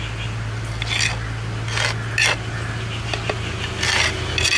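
Small steel spoon scraping rice flour off a clay bowl into a clay pot: a series of short, separate scrapes, over a steady low hum.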